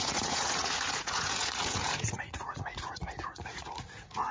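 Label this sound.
plastic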